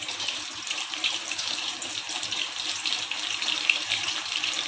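Batter-coated naan deep-frying in hot oil in an aluminium kadai over a high flame: a steady sizzle thick with fine crackling.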